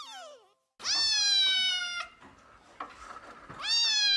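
Kitten meowing: two long, loud meows, each falling slightly in pitch, the first just after half a second in and the second near the end.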